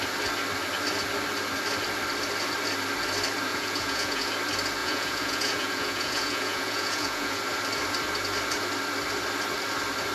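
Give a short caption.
Drill press with a reduction-gear tapping attachment running in reverse, backing an M8 tap out of a freshly cut thread: a steady mechanical whir and gear whine.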